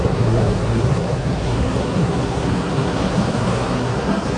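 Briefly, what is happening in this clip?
A steady, even rushing noise, unbroken and with no distinct events.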